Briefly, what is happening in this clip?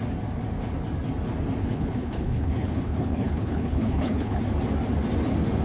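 Sri Lanka Railways Class M6 diesel locomotive approaching and passing close by, its engine rumble growing steadily louder, with wheels clicking over the rail joints as it goes past.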